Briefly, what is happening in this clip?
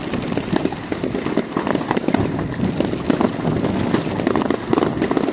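Many fireworks going off at once: a dense, unbroken barrage of bangs, firecracker strings and crackling shell bursts.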